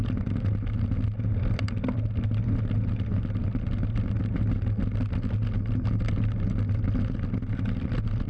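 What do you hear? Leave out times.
Riding noise of a cyclocross bike on dirt and grass, picked up by a camera on the handlebar: a steady low rumble from the tyres, wind and frame, with a few sharp knocks from bumps.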